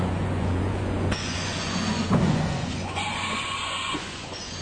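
CNC milling machine working through a tool change. A high steady whine with a couple of clunks is followed, about three seconds in, by a one-second hiss of compressed air, and the whine comes back near the end, over a constant machine hum.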